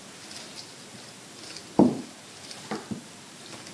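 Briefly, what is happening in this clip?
A few soft thumps and scuffs of a cat rolling and swatting on a hardwood floor.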